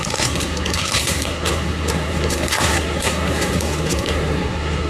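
Basketball trading cards being handled and flipped through by hand: a scatter of light clicks and snaps, with one sharper snap a little under three seconds in.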